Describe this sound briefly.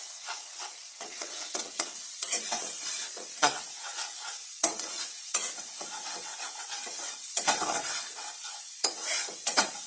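Beaten eggs sizzling in butter in a metal frying pan.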